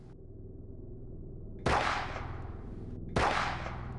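Two loud gunshot-like bangs about a second and a half apart, each with a ringing tail, over a low hum that slowly swells.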